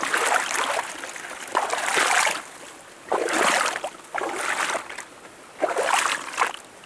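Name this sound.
stream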